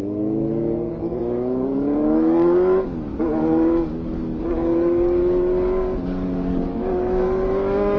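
Motorcycle engine accelerating hard: its pitch climbs for about three seconds, drops at gear changes around the middle, then climbs again and holds at a high, steady note.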